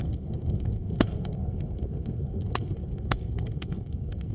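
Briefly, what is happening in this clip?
Wood fire burning in a metal fire box.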